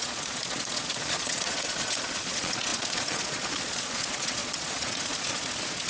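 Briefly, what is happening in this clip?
Campfire crackling: a steady hiss of burning with frequent small, sharp pops and snaps.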